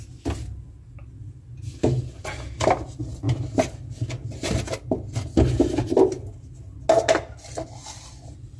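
Irregular light taps, knocks and clatter of paper cups being handled on a hotel coffee tray, with the sharpest knock about six and a half seconds in.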